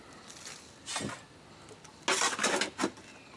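Shovel scooping sand from a wheelbarrow and tipping it into a plastic barrel: a short scrape about a second in, then a cluster of scraping and pouring strokes a little past halfway.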